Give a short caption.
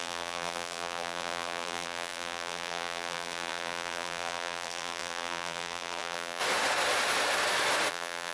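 H0-scale model freight train of tank wagons rolling along the track, a steady running hiss with a few light clicks of wheels over rail joints.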